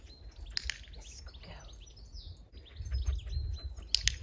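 Garden birds chirping and singing, many short quick calls throughout. A low rumble of wind on the microphone sets in during the second half, and a few sharp clicks stand out, the loudest a pair about four seconds in.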